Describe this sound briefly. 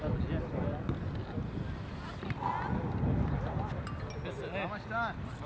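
Indistinct chatter of several people talking at a distance.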